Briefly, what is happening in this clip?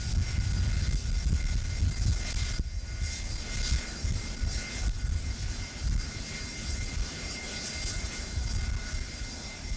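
Jet engines of Air Force One, a Boeing 707 (VC-137C), at takeoff power as it rolls and climbs out.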